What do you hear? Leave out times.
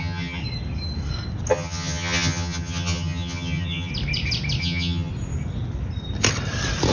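Outdoor background.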